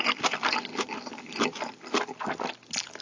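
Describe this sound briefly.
Close-miked chewing of sauced, crisp-fried tangsuyuk pork with crunchy vegetables, full of small crunches and wet mouth sounds.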